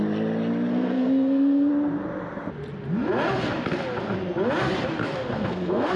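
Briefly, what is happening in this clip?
Several supercar engines revving hard and accelerating, their pitch sweeping up and down and overlapping, with short sharp cracks in between during the busiest stretch.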